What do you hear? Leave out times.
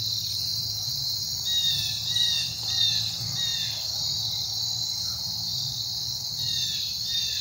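Steady, high-pitched chorus of insects trilling without a break, with scattered short chirps coming and going underneath.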